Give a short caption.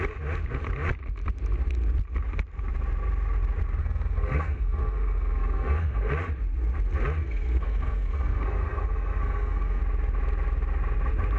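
A racing sit-down personal watercraft's engine runs hard, heard from on board over the rush and spray of water against the hull.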